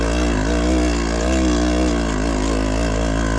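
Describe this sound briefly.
Motorcycle engine running on the move, its pitch rising and falling constantly as the throttle is opened and closed.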